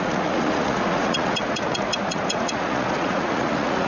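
Hot metal künefe tray hissing as it steams on a bed of crushed ice, a steady sizzle. A quick run of about ten light ticks comes partway through.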